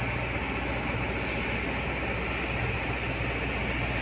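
Steady mechanical hum of running machinery, with an even low drone that does not change.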